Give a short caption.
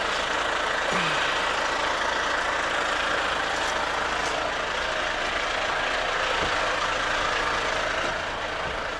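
Volvo FH460 truck's 13-litre six-cylinder diesel idling steadily while parked, left running to cool the turbo.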